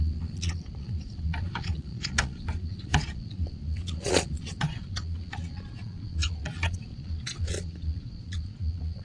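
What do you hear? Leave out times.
A person eating noodle soup: chewing and slurping noodles.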